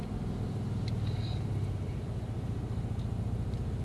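Steady low rumble of a 2019 Ford F-150's 3.5-litre EcoBoost twin-turbo V6, heard from inside the cab as the truck creeps forward at low speed.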